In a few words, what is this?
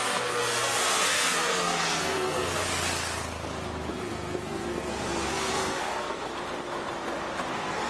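motor scooter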